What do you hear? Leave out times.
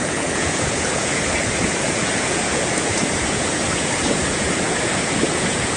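River running high with storm runoff, a steady continuous rush of fast water over rapids.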